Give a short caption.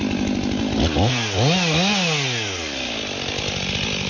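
STIHL MS500i fuel-injected two-stroke chainsaw idling.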